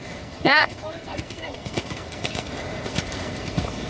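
Hoofbeats of a ridden horse cantering across a wet, muddy sand arena: faint, irregular thuds.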